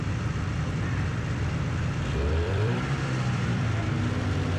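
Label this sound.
snowmobile engine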